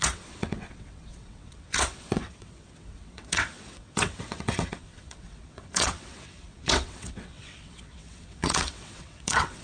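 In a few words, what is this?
slime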